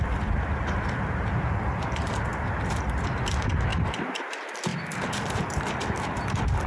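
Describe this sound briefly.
Hoofbeats of a horse loping on a soft sand-and-dirt arena: a running series of dull thuds over a steady low rumble.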